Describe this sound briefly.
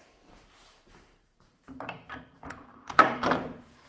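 A crosscut fence of aluminium extrusion and plywood is set down and shifted on a cast iron saw table.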